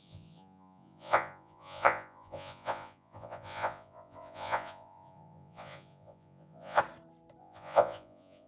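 Kitchen knife chopping food on a cutting board: about a dozen sharp, irregular strikes with short pauses between them.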